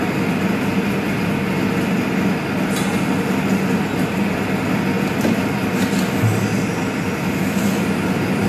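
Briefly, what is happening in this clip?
Pipe-bending machine running with a steady mechanical hum as it clamps and bends a steel tube.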